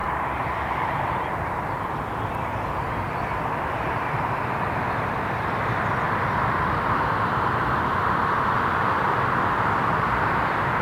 Contención Island Day 62 outer southwest - Walking to the sounds of Contención Island Day 62 Sunday March 7th
The Drive Moor Place Woodlands Woodlands Avenue Westfield Grandstand Road
Down the hill
down the wind
comes the traffic noise
From nowhere
golden plover lift
a skylark
and then the merlin
North East England, England, United Kingdom, 7 March